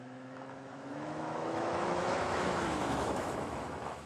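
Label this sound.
car engine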